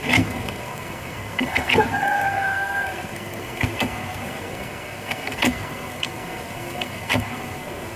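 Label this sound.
rooster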